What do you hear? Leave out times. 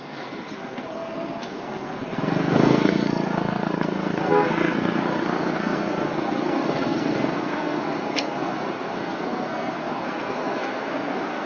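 Outdoor background noise with people talking in the distance.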